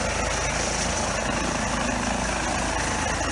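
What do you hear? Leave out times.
Medical helicopter's rotor and turbine engine running loud and steady as it descends and lands in a field.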